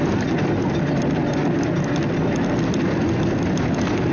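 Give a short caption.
Tram running along street track, heard from inside: a steady rumble of wheels on rails and motor.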